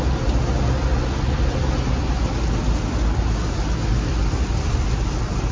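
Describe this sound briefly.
Steady low rumble of a car's road and engine noise heard from inside the cabin.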